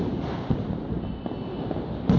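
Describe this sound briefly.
Fireworks going off: a steady noisy din with several sharper bangs scattered through it.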